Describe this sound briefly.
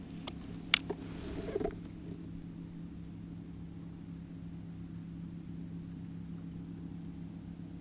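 Steady low hum of the kayak's drive running as the boat moves.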